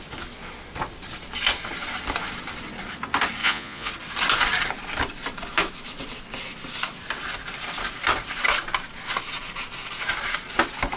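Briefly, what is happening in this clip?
A sheet of paper being folded and creased by hand on a cutting mat: irregular rustling and crinkling, with short sharp crackles as folds are pressed flat.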